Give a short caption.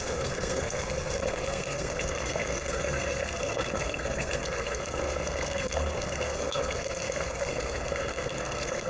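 Thick tomato-onion masala bubbling and sizzling in a pressure cooker as taro pieces are stirred through it with a wooden spoon. The spoon knocks sharply against the pot a few times.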